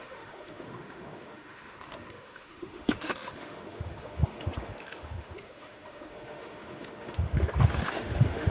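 Shallow seawater trickling and lapping in a reef tidal pool, with small splashes as a fishing net is handled in the water. A sharp knock about three seconds in, and heavy low bumps near the end.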